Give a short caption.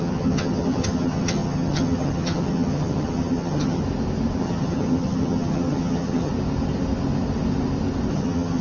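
Hyundai excavator's diesel engine running steadily.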